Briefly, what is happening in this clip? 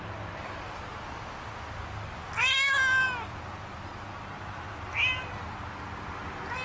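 A domestic cat meowing repeatedly, about six separate meows.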